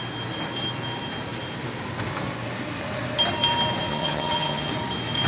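Small ride-on mall train's bell ringing in a run of repeated dings, louder as the train passes close about three seconds in.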